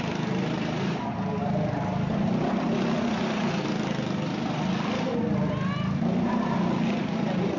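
Motorcycle engine running loudly inside the wooden wall-of-death drum, with a brief rising rev about five and a half seconds in.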